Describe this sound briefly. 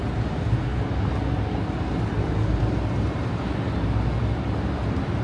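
Steady low engine rumble with a deep hum, holding even throughout over a general outdoor noise haze.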